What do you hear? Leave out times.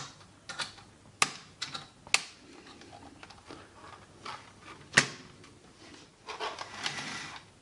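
Irregular clicks, taps and small knocks of hands handling the open Blu-ray player's disc drive and its small plastic parts, with a few longer scraping rustles.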